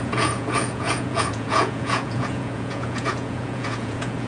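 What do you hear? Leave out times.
Steel spindle nut carrying the rev-counter magnet being screwed by hand onto the threaded end of a Boxford lathe spindle.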